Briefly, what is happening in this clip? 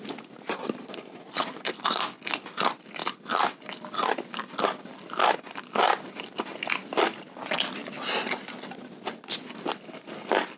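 Close-miked eating: chewing with irregular crunches and sharp mouth clicks, from a mouthful of rice and soy-sauce chicken thigh eaten by hand.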